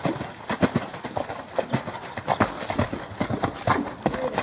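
Horse's hooves cantering on soggy, wet sand arena footing: a continuous run of hoofbeats.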